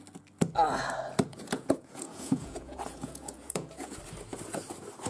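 A cardboard parcel being cut open with a utility knife and its flaps pulled open: scraping and rustling cardboard with several sharp clicks.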